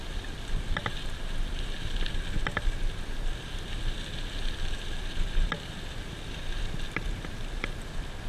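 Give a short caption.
Bicycle ride on an asphalt road: wind rumbling on the microphone, with irregular sharp clicks and rattles from the bike as it rolls over the surface.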